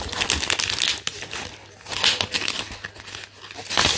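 Sheets of patterned scrapbook paper being handled and shuffled: soft rustling and crinkling of paper, with a couple of sharper clicks.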